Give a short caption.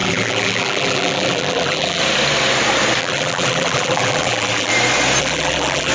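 Ferrari V8 sports cars, among them 348s, passing slowly one after another, engine pitch rising and falling as they pull away and rev.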